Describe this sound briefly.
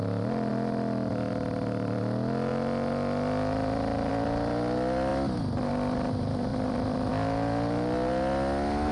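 Motorcycle engine pulling through the gears.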